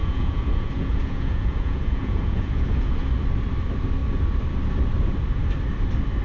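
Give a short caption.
JR East E501 series electric train, motor car MoHa E501-2, running along the line: a steady low rumble of wheels on rail, heard inside the car, with faint steady whines above it.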